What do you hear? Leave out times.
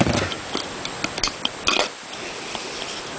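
Scattered clicks and knocks of metal and wood parts: a side-by-side shotgun's action being handled and fitted onto its wooden stock.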